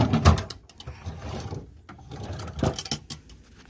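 Wooden drawer being pulled open and pushed shut, sliding with a scrape and bumping. The loudest thump comes about half a second in and a sharper knock near three seconds, with the rustle of a handheld camera moving around.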